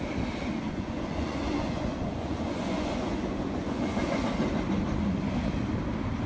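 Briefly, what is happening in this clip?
Double-stack intermodal container cars of a freight train rolling past close by: a steady rumble and clatter of steel wheels on rail.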